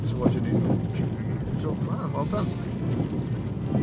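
Steady rumble of a car's engine and tyres on a wet road, heard from inside the cabin at about 20 mph.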